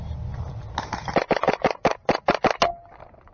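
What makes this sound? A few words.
airsoft gun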